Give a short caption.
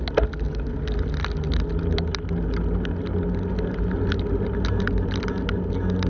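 Rumble and wind noise picked up by a bicycle-mounted camera riding along a wet road: a dense, steady low roar with a faint hum, and scattered sharp ticks throughout.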